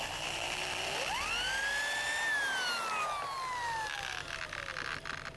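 Corded electric drill boring a pilot hole in an RV screen door frame. The motor whine climbs quickly in pitch as it spins up about a second in, then falls slowly over a few seconds as the motor winds down.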